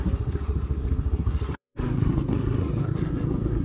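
Motorcycle engine running steadily while riding, with a brief dropout in the sound about two seconds in.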